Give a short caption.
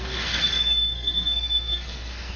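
Conrail freight train's covered hoppers and boxcars rolling past, their wheels squealing in thin high tones that come and go over a steady rumble of the cars.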